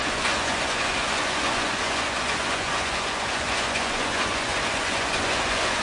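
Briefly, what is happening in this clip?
Steady rain falling on a corrugated tin roof, with water streaming off the roof's edge.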